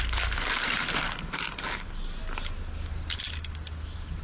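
Thin plastic bag crinkling for the first couple of seconds as plastic pipes are handled in it, then scattered light clicks of the plastic pipes, with one sharper click about three and a half seconds in.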